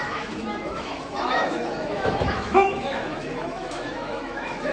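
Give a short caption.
Crowd chatter: many overlapping voices echoing in a large hall.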